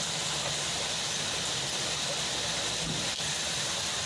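A small plastic deli-cup lid handled on a countertop: a soft knock about three seconds in, followed quickly by a light click, over a steady background hiss.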